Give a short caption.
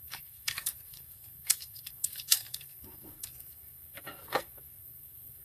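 Scissors snipping.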